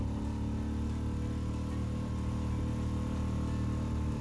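Outboard motor of an inflatable boat running at a steady speed, a constant low hum that does not change.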